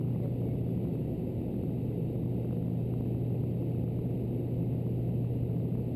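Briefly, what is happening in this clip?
Twin Pratt & Whitney PT6A turboprop engines and propellers of a Beechcraft King Air, heard inside the cockpit in flight: a loud, steady drone with low humming tones.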